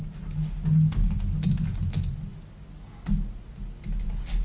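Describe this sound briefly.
Typing on a computer keyboard: irregular runs of key clicks as a terminal command is entered.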